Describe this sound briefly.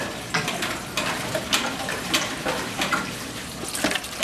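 Water from a rope pump's PVC outlet pipe pouring and splashing into a stainless steel bowl, with irregular spatters.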